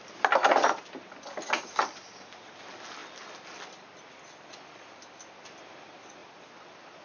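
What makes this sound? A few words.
leash clips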